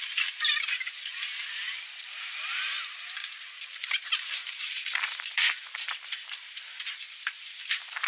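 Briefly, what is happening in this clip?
Scattered clicks, clinks and short rattles of a portable car fridge and its tie-down straps being handled and unstrapped, sounding thin with the bass cut away.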